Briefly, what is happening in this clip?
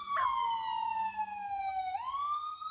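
A wailing emergency-vehicle siren sweeps slowly up and down in pitch.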